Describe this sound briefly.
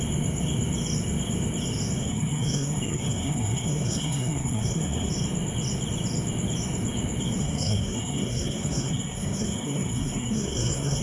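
Night insect chorus of crickets: a steady high-pitched trilling.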